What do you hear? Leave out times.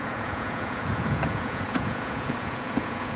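Heavy truck-crane diesel engine running steadily, with a few faint clicks now and then.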